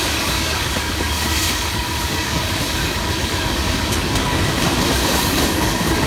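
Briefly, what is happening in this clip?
Norfolk Southern freight train of tank cars rolling by at close range.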